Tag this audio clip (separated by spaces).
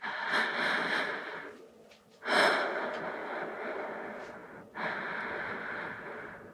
Breath Breathing Female